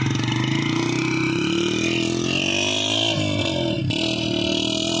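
Small motorcycle engine running under way, its pitch shifting as the rider works the throttle.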